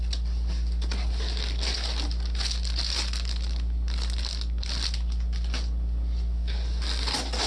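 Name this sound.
plastic bag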